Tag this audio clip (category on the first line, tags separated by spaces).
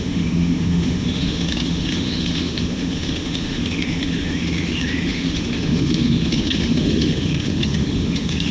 Soundscapes > Nature
Dendrophone phenological-recording artistic-intervention natural-soundscape